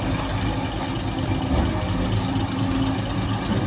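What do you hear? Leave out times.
Shacman diesel dump truck reversing with its back-up beeper sounding, over the steady running of a hydraulic excavator's diesel engine.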